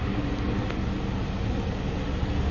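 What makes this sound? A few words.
car engine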